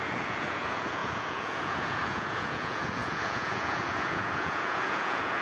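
Strong tornado winds rushing steadily: a loud, even noise with no let-up.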